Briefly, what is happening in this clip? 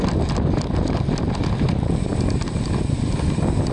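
Wind rushing over the microphone, mixed with road noise, while riding along a concrete road. The sound is a steady rumble with no breaks.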